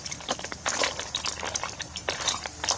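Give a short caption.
Snail shells clattering and scraping in a metal wok as they are stirred with a metal spatula: a dense run of sharp clicks and knocks.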